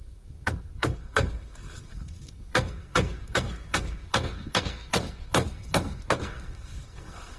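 Hammer driving nails into wooden cladding boards: three quick blows, a pause, then a steady run of about ten blows at roughly two and a half a second.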